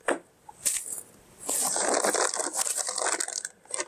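Plastic packaging crinkling and rustling as parts are handled in a cardboard box, after a couple of short knocks in the first second.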